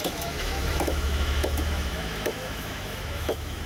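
Large curved knife cutting through yellowfin tuna loin and striking a wooden chopping block: about five sharp knocks at uneven intervals, over a low rumble.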